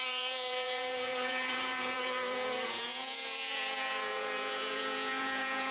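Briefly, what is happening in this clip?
Several small racing engines running together, their pitch sweeping up and down as the machines circle the oval.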